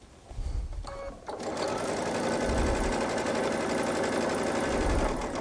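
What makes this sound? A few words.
sewing machine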